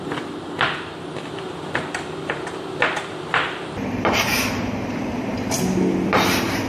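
Kitchen knife tapping and scraping chopped chocolate across a wooden cutting board, a handful of separate sharp knocks, with a louder clink of the blade on a stainless steel bowl about six seconds in.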